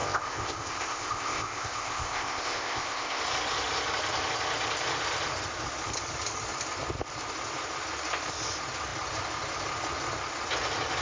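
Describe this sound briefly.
Boat engine running steadily under a constant rush of wind and water noise, with a couple of faint knocks.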